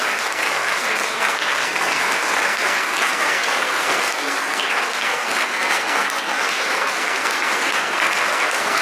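Concert audience applauding steadily in a hall.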